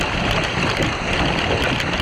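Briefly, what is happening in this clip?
Wind buffeting the microphone and choppy water splashing and slapping against a fishing kayak's hull, a steady rushing noise with a few light knocks.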